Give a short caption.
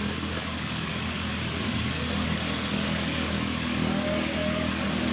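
A steady low mechanical hum with a constant hiss behind it, unchanging throughout.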